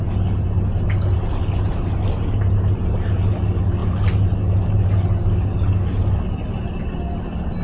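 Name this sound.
outboard motor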